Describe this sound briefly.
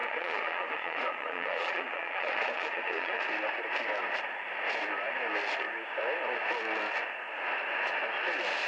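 Distant shortwave AM broadcast from SIBC, the Solomon Islands Broadcasting Corporation, on 5020 kHz, heard through a Sangean ATS-909X receiver's speaker. A voice is talking, weak and hard to make out under heavy static hiss, with a thin steady tone behind it.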